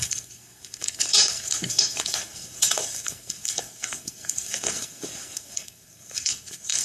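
Dog chewing a plush snake toy with puncture-proof squeakers: irregular chewing and crinkling noises with short high squeaks, the loudest about one and a half seconds in.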